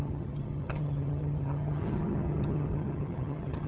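A screwdriver clicks faintly against the small linkage screws of an outboard's carburetor three times, spaced unevenly, while the left-hand-thread linkage screws are loosened. A steady low hum runs underneath.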